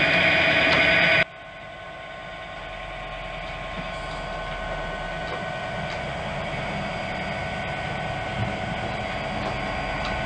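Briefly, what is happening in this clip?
DCC sound decoder in an OO gauge model Class 66 diesel locomotive, playing a steady diesel engine sound through the model's small speaker.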